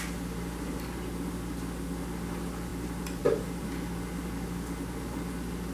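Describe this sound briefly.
Steady low background hum with faint handling rustles: a brush working paint on a plastic palette and a painted glass bottle being turned on a paper towel.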